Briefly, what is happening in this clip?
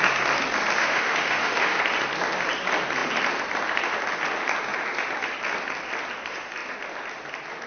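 Audience applauding.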